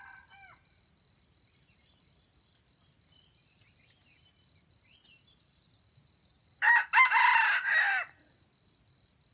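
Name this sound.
rooster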